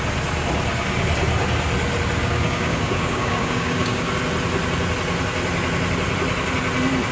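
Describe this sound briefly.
Steady engine and tyre noise of a vehicle driving on a wet highway, heard from inside the cabin.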